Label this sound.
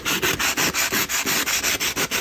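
sandpaper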